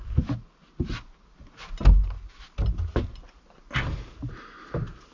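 Irregular wooden knocks and thumps, about a dozen over several seconds, the loudest a deep thump a little over one and a half seconds in: a heavy timber rafter being handled and knocked into place on a wooden frame.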